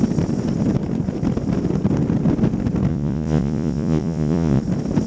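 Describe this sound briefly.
Wind buffeting a motorcycle-mounted microphone heavily at riding speed, with the bike's running engine and tyre noise underneath as a dense, steady low rumble.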